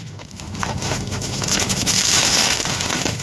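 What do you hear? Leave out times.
Clear plastic shrink-wrap crinkling and tearing as it is peeled off a DVD case, with a few sharp clicks of fingers against the plastic case.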